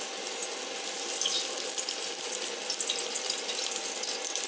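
A little cooking oil heating in a pan and sizzling, with scattered small crackles over a steady hiss.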